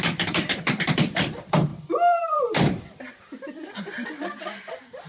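A quick run of sharp taps, then a short high-pitched vocal squeal that dips and rises, and a single loud knock. Faint audience laughter and murmuring follow.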